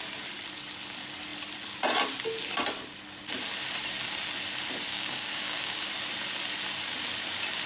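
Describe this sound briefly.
Shrimp and spinach frying in hot coconut oil in a non-stick pan.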